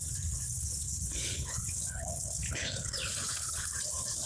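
Water showering steadily from the roses of two plastic watering cans onto young plants and soil.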